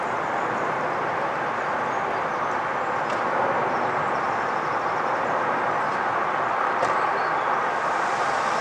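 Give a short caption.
Jet engine noise from a Boeing 777-300ER's twin GE90 turbofans as the airliner passes overhead on approach to land with its gear down: a steady, even rushing rumble.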